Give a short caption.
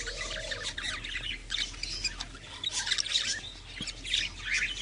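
Caged parakeets chirping and squawking, with many short high chirps throughout.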